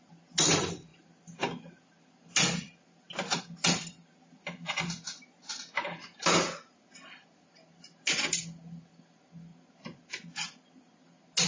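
Long-nose pliers clicking and knocking against the metal chassis and regulator pins as the pins are bent. The sharp, separate clicks come every second or two, over a faint steady hum.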